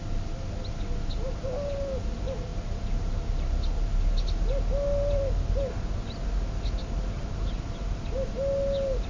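A dove cooing in a low three-note phrase, short–long–short, repeated three times about three and a half seconds apart, with faint high chirps of small birds in between.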